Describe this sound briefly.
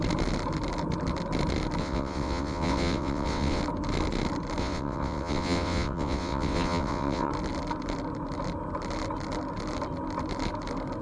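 Steady rumbling noise of a bicycle riding along a trail, with frequent small knocks and rattles throughout.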